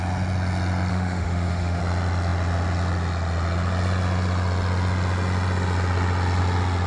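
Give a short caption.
Diesel engine of a 1995 Ford F8000 fuel tanker truck idling steadily.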